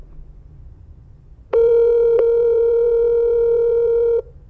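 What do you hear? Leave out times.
Telephone ringback tone heard through the caller's line.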